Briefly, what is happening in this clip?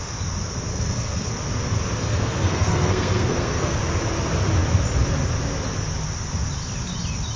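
Steady high-pitched insect chorus over a low outdoor rumble, with a few slow swells and brief swooshes like passing traffic.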